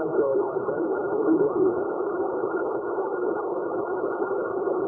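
Receiver audio from a Xiegu HF transceiver on lower sideband at 27.395 MHz, the 11-metre CB band: steady, narrow, tinny band hiss. Over the first two seconds it carries garbled, warbling sideband signals coming in on sporadic-E skip, and after that only the static remains.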